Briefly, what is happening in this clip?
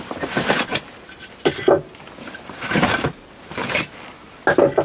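Rummaging through a backpack: fabric rustling and gear being moved about, with several sharp knocks and clinks of items inside.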